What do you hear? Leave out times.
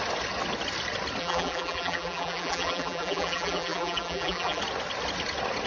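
Onboard sound of an RC pickup truck driving on a gravel road: a steady rushing noise of its tyres rolling over gravel and its running drivetrain, heard from a microphone riding on the truck.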